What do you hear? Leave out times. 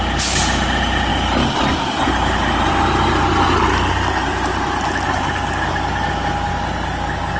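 Semi-truck tractor's diesel engine idling and pulling at low speed while it backs up, with a few short hisses of air from the air brakes.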